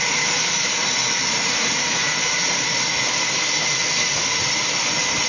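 Sawmill band saw running and cutting through a log as it is pushed through the blade: a steady loud hiss with a high, even whine.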